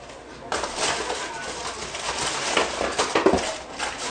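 Packaging rustling and crinkling with small knocks and clicks as a parcel is opened and its contents handled, starting under a second in and easing off near the end.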